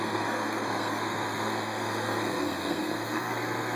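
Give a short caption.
Diesel engine of a Challenger MT765C rubber-track tractor running steadily under heavy load as it pulls a weight-transfer sled, with a low, even drone.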